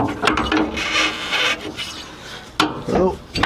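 An impact wrench run in short bursts, driving the nuts that hold the rear coilover to the body, with sharp metallic knocks as the socket is fitted onto them.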